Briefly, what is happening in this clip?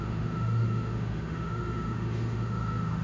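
Steady low rumble of distant traffic.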